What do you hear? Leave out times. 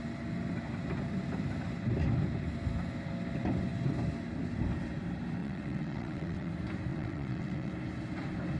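Diesel engine of a Hitachi Zaxis 210F hydraulic excavator running steadily as it digs earth and swings loads into a dump truck.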